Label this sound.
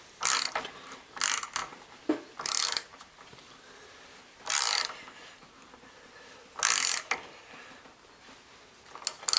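ratchet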